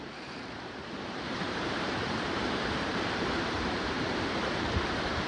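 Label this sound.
river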